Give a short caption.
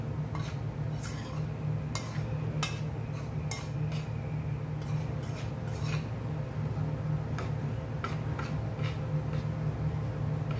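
Metal spoon stirring and scraping dry flour in a large metal mixing bowl, with frequent clinks of the spoon against the bowl's side, over a steady low hum.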